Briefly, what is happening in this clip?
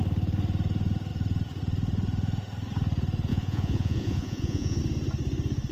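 A Bajaj Avenger 220 Street's single-cylinder engine runs at low road speed, its loudness rising and easing as the throttle is worked over a rough gravel track.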